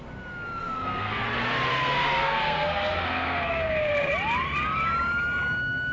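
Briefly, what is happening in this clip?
Police car siren wailing: a single tone sweeps up quickly.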